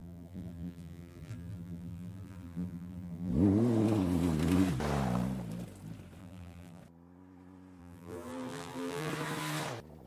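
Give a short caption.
BMW R 1250 GS's 1250 cc boxer twin revving hard off-road, its pitch climbing under throttle and dropping back at each shift or throttle-off, over several passes.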